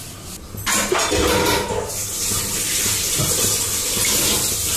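Cooking oil poured into a metal kadai, with a few knocks of cookware about a second in, then a faint steady hiss.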